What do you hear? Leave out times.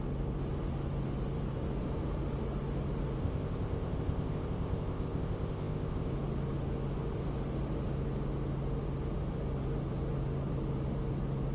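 Helicopter in flight: the rotor and turbine engine drone steadily and loudly, a constant low hum under an even rushing noise.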